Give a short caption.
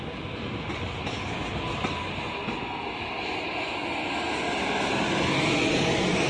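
Newag Impuls electric multiple unit running past along the platform, growing louder as it comes close, with clicks of its wheels over the rail joints.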